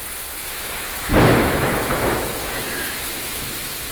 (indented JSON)
{
  "title": "Zhongshan District, Taipei - Thunderstorm",
  "date": "2013-07-06 14:55:00",
  "description": "Traffic Noise, Sound of conversation among workers, Sony PCM D50, Binaural recordings",
  "latitude": "25.07",
  "longitude": "121.53",
  "altitude": "13",
  "timezone": "Asia/Taipei"
}